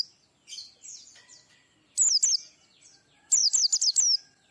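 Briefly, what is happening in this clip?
A white-eye (pleci) sings in the 'ngalas' style.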